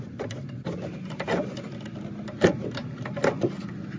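Gloved hands turning the threaded spring collar on a Maxpeedingrods coilover to lower the ride height, giving sharp, irregular metal clicks and knocks. A steady low hum runs underneath.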